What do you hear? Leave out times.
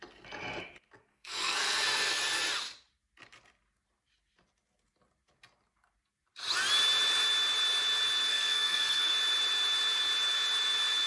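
Cordless brushless drill with a diamond bit grinding a hole into a lava rock held under water.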